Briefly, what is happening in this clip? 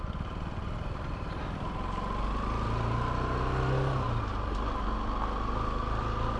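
Motorcycle engine running on the move, with road noise.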